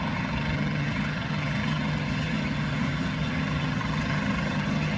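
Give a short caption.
Eurocopter AS365 N3 Dauphin twin-turboshaft helicopter lifting off and hovering: a steady rotor beat under turbine whine.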